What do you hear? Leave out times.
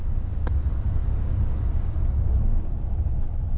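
Higer coach on the move: a steady low rumble of engine and road noise.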